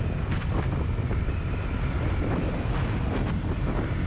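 Wind rushing over an action camera's microphone on a cruising Bajaj Pulsar NS200 motorcycle, with the engine and tyres droning steadily underneath.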